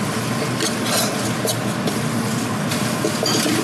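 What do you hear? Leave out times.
Metal spoon stirring sesame seeds as they dry-toast in a small nonstick frying pan: a patter of moving seeds with irregular scrapes and clicks of the spoon against the pan.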